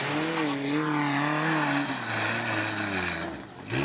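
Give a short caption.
Suzuki Samurai 4x4's engine revving hard under load as it climbs a steep dirt slope, its pitch wavering up and down over a rush of tyre and dirt noise.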